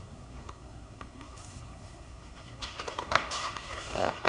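Pages of a hardback picture book being handled and turned, with a run of short papery rustles and flaps starting about three seconds in, after a faint quiet room.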